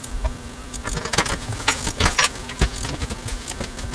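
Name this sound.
computer mouse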